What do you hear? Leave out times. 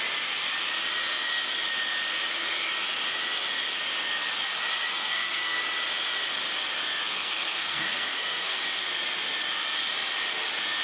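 Electric sheep shears running steadily with a high whine, clipping through a ram's wool fleece; the pitch wavers slightly as the blades meet the wool.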